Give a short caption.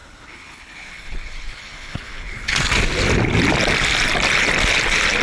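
A jumper falls from a cliff into a river with the camera.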